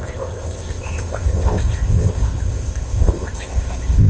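Water running and trickling along a narrow concrete irrigation ditch, under an uneven low rumble.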